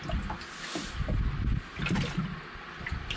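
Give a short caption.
Water slapping and lapping against a small boat's hull in irregular splashes.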